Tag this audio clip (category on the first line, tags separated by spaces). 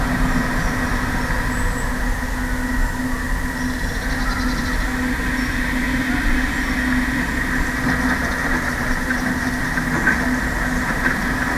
Soundscapes > Nature
nature phenological-recording Dendrophone